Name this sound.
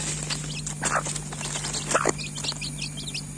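chicken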